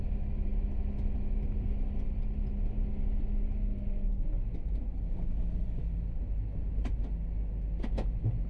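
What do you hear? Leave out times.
John Deere 6170R tractor's six-cylinder diesel engine and drivetrain heard from inside the cab while driving, running steadily at a constant speed.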